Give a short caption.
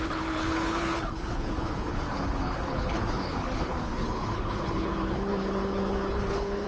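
Nissan R32 Skyline GT-R race car's turbocharged engine under hard acceleration on track, heard from inside the cabin. Its revs climb and fall again and again through gear changes and braking, with three sharp cuts where it shifts.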